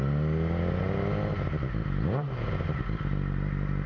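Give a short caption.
2007 Suzuki GSX-R 600's inline-four idling through a newly fitted Competition Werkes GP exhaust, on its first startup with the new pipe.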